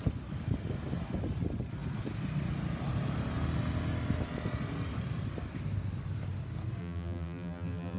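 Street traffic of motor scooters and a tuk-tuk, their small engines running with a steady low hum.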